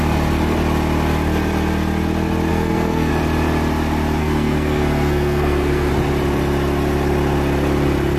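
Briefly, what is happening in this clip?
CFMoto CForce 500 ATV's single-cylinder engine running steadily under throttle as the machine climbs and cruises along a rough dirt trail.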